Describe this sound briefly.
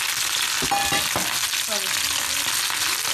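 Sliced mushrooms and chicken pieces sizzling as they fry in a nonstick pan, stirred with a wooden spatula.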